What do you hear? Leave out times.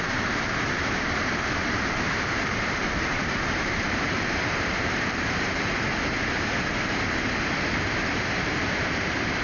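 Steep waterfall pouring over a rock face.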